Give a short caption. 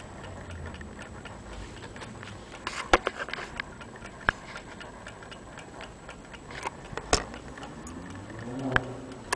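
Antique brass birdcage clock ticking steadily, with a few louder sharp knocks now and then.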